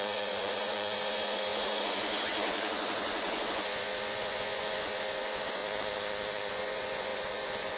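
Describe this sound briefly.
Old tiller's small gasoline engine, converted to run on propane, running steadily under load as its tines dig through turf.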